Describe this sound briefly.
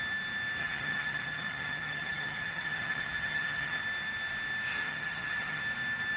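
Steam venting from the sawmill's steam plant: a loud, steady hiss with an unwavering high whistle running through it.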